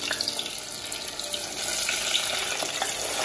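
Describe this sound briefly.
Hot oil in a deep pot sizzling and bubbling as pieces of bammy (cassava flatbread) are dropped in to fry.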